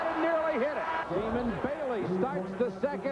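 Male television commentators talking over background crowd noise in a basketball arena.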